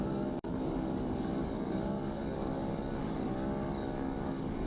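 Kawasaki Z125 Pro's 125 cc single-cylinder engine running at a steady cruise under way, with low wind rumble on the microphone. The sound cuts out for an instant about half a second in.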